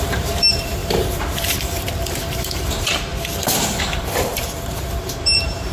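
Two short high beeps, about five seconds apart, from a handheld barcode scanner at a checkout, among clicks and knocks of goods being handled on the counter. Two sharp knocks a little past the middle are the loudest sounds, over a steady low hum.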